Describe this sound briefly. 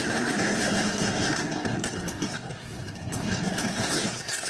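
A steel engine hoist rolling on its casters across a concrete shop floor.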